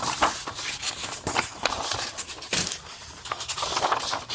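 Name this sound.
paper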